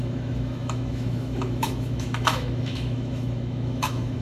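A cardboard toilet paper tube being handled and poked at by hand, giving a few short scattered crackles and taps, over a steady low room hum.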